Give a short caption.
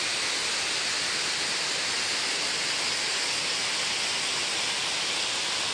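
Steady, unbroken rush of a waterfall pouring over rock ledges into a shallow rocky creek.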